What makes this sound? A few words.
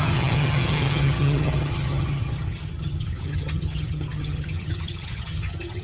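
running water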